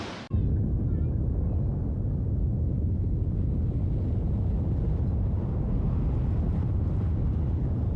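A steady hiss for about a second, then a sudden cut to a loud, deep, steady rumble of strong wind buffeting the microphone under the 1997 Jarrell F5 tornado.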